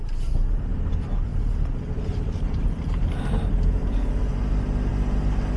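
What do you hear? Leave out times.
Car driving slowly.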